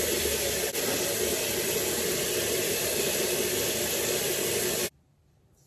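Bathroom tap running steadily into a sink, a rushing hiss of water that stops abruptly about four and a half seconds in.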